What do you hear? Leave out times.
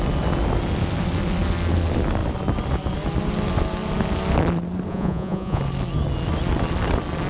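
Quadcopter drone's electric motors and propellers running steadily, picked up by the camera mounted on it, with wind buffeting the microphone. The pitch shifts up and down several times as the throttle changes.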